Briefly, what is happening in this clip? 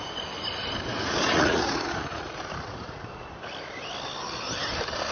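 Redcat Blackout XTE electric RC monster truck running on a 3S battery with a 20-tooth pinion: its motor and gears whine, rising and falling in pitch as it speeds up and slows.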